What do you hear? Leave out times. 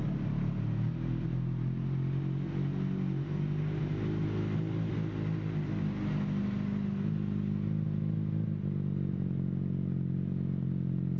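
2008 Kawasaki ZX-6R's 599 cc inline-four, through a Two Brothers aftermarket exhaust, starting with a brief clatter and settling into a steady idle.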